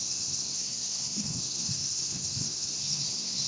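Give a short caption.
Cicadas in full summer chorus, a loud, unbroken high-pitched ringing hiss that holds steady without pause.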